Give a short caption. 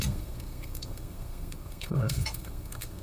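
Small clicks of a tool working at the C-clip on the back of a euro cylinder lock's plug.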